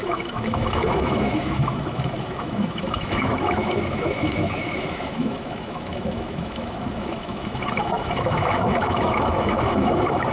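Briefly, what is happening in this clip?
Muffled water noise heard from a camera underwater.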